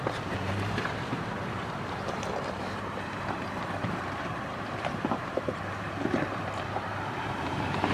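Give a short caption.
Toyota FJ Cruiser's V6 engine running steadily at low revs as the vehicle crawls over rocks, with wind rushing over the microphone and scattered small clicks throughout.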